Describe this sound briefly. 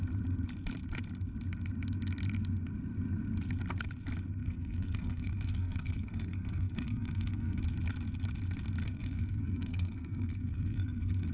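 Steady rumble of a bicycle being ridden, picked up by a camera on the bike: wind on the microphone and tyre noise on a wet paved path, with scattered small clicks and rattles.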